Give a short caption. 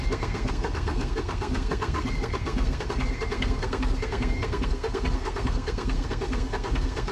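A John Deere 326D skid steer's diesel engine being cranked over by the starter for a long stretch, pulsing unevenly, on its first start attempts after a crankshaft repair.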